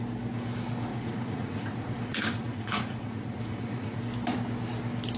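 Metal ladle clinking against a stainless steel soup pot while stirring: a quick double clink about two seconds in, another a moment later and a fainter one near the end, over a steady low hum.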